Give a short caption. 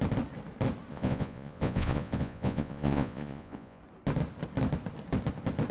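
Fireworks display.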